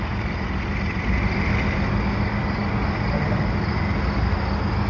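Diesel locomotives of a long freight train running with a steady low rumble at a distance as the train moves slowly. A faint high whine rises briefly about a second in.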